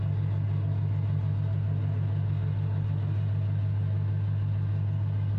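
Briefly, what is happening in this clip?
Heavy diesel engine running at a steady speed with a deep drone.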